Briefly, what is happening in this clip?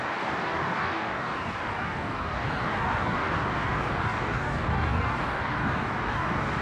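Steady road traffic noise.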